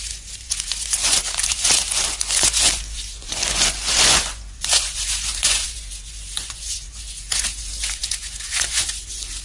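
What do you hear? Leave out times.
Fern fiddleheads being snapped off their clump by hand and dropped into a plastic bag: a run of short crisp snaps and crackles, with crinkling of the bag and rustling of dry grass stems.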